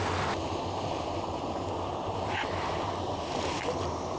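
Steady outdoor noise of wind and river water at the water's edge, with two brief light clicks, one a little past halfway and one near the end.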